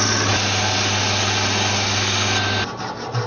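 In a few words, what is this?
wood lathe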